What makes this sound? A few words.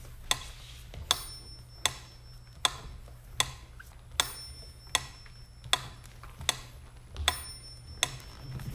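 ticking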